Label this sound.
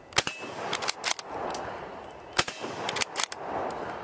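rifle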